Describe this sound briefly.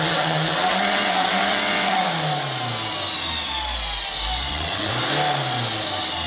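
Mercedes Vito van's diesel engine pulling under acceleration, heard from inside the cab, with the revs climbing. Its note rises and falls several times.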